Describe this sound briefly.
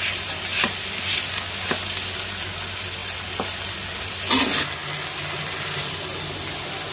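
Chilli spice paste sizzling in a hot metal wok while a metal spatula stirs and scrapes through it.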